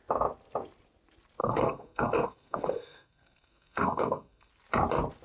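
Metal tongs tossing sauced spaghetti in a skillet: a string of short, irregular knocks and scrapes of the tongs against the pan.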